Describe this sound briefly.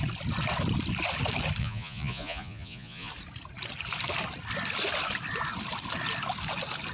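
Small river waves lapping and splashing against a rocky bank, uneven and continuous, with irregular low rumbles of wind on the microphone.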